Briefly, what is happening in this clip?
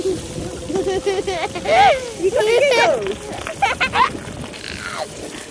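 A toddler laughing and squealing in several short, high-pitched bouts.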